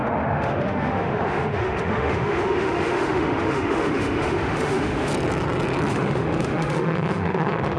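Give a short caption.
Jet noise from a B-1B Lancer's four General Electric F101 afterburning turbofans during a low flyby, with the sweeping, phasing whoosh of an aircraft passing overhead.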